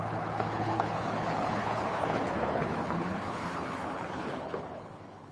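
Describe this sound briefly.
Street traffic at an intersection.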